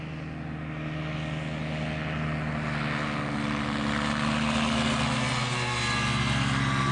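A Kolb Firefly ultralight's small two-stroke engine and pusher propeller drone steadily as the plane flies low past on its landing approach. The sound grows louder as it nears and is loudest in the second half as it passes close.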